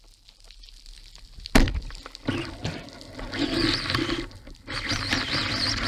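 Band-powered speargun firing underwater: a single sharp, loud crack about one and a half seconds in. It is followed by continuous churning, rushing water noise as the speared fish pulls on the line.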